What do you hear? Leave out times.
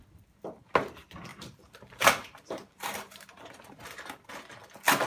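A cardboard toy box being opened by hand, with a few sharp snaps and scrapes of the cardboard flaps.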